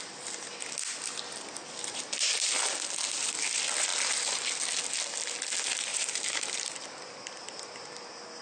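Clear plastic packaging bag crinkling as it is handled around a small cardboard box. It starts with scattered light clicks and becomes a loud, dense crinkling from about two and a half to six and a half seconds in, then eases off.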